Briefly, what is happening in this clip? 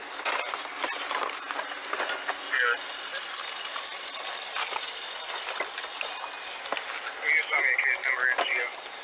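Body-worn camera microphone picking up rustling, scraping and crackling as the wearer moves. Many sharp clicks are scattered throughout.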